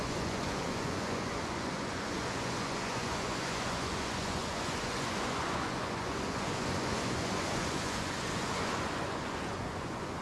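Ocean surf breaking and washing through foamy shallows, a steady rushing noise that holds at an even level throughout.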